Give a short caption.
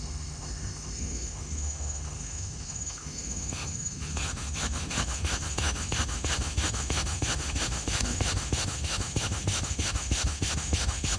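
Fire plow.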